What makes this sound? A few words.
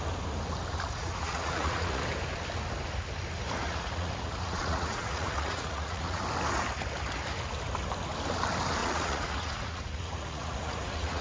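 sea waves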